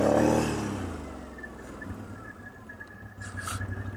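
Can-Am Outlander 850 ATV's V-twin engine note falling as the quad slows to a stop in the first second, then settling to a very quiet low idle.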